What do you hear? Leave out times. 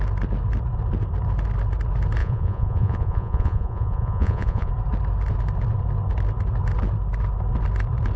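Steady wind rumble on the microphone of a camera riding on a racing bicycle at speed, with frequent small ticks and rattles and a faint steady whine over it.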